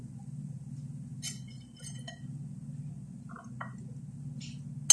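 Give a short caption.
Metal utensils, a slotted spatula and a fork, clinking and scraping against a frying pan and a ceramic plate as fried chicken pieces are lifted out and set down.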